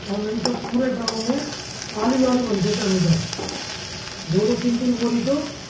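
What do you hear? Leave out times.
Chopped bitter gourd frying in oil in a kadhai, a steady sizzle as chopped garlic goes in and is stirred through with a spatula.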